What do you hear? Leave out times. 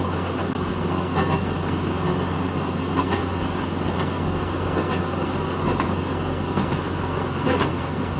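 Railroad motorcar (speeder) engine running steadily as the car rolls along the track.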